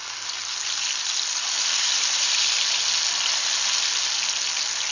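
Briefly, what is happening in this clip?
Masala-coated elephant foot yam pieces sizzling as they deep-fry in hot oil in a metal kadai.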